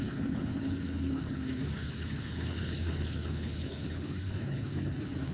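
A monster truck's big engine idling steadily, with a fast, even firing pulse.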